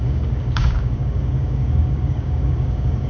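Steady low hum of room machinery, with one short scrape about half a second in from a kitchen knife on a plastic cutting board.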